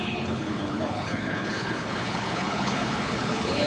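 Steady road noise of a moving car, with a faint voice over it.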